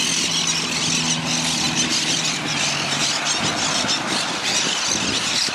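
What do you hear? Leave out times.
Steady outdoor noise, a loud even hiss.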